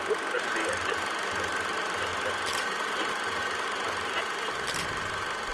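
Hiss and crackle of an old archival film soundtrack, with sharp clicks about every two seconds.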